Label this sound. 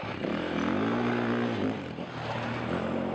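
motorcycle engine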